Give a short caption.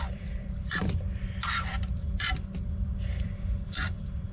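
Metal ladle clinking and scraping against a nonstick frying pan in a string of separate knocks as steak and peppers in sauce are spooned out, over a steady low hum.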